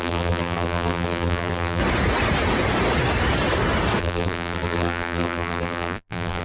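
Floodwater rushing over a road: a steady rush of water noise that cuts out for an instant about five and a half seconds in, then goes on a little quieter.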